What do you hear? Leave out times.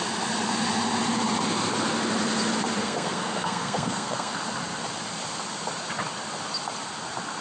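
A car running on the street.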